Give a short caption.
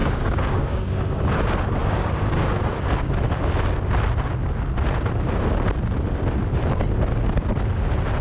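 Heavy wind buffeting on the microphone of a scooter ridden at around 60 to 70 km/h, with the scooter's running and road noise underneath.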